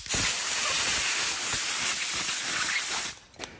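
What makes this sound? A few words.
spray jet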